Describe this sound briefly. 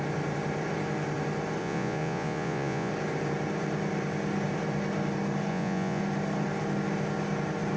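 Truck-mounted mobile crane's engine running steadily under load as the hook and boom are worked, its pitch shifting slightly now and then.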